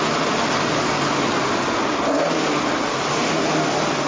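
Toyota AE86's 4A-G four-cylinder engine running steadily while the car drives along, heard from inside the cabin over road noise. A brief louder thump comes about two seconds in.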